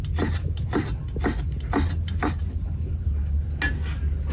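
Cleaver chopping pork on a wooden stump chopping block: even knocks about two a second that stop about three seconds in, then a single sharper click near the end.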